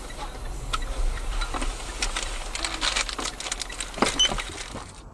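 Car cabin road noise recorded by a dashcam: a steady low rumble with many scattered clicks and knocks. About five seconds in it changes abruptly to a quieter, duller steady drone.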